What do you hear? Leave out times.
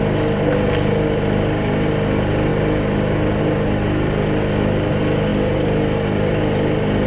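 A portable generator's engine running steadily, with a hand-held power tool running loudly over it for most of the time.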